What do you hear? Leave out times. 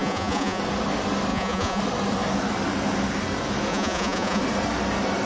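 Hand-held jeweller's gas torch burning with a steady rushing flame while a metal ring is heated, over a steady low hum.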